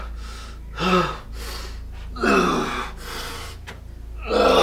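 A man gasping and groaning in distress: about four loud, heaving gasps, each falling in pitch, over a steady low hum.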